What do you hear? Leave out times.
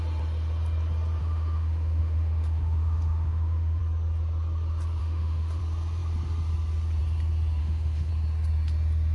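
A steady low rumble that grows slowly louder.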